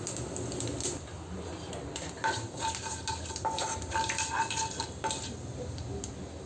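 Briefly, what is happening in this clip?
A spatula scraping and stirring seeds in hot oil in a non-stick kadai, with light clicks.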